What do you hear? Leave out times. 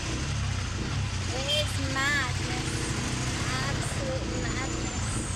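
Tuk-tuk (auto rickshaw) engine running steadily, heard from inside the open cabin as it drives through busy street traffic.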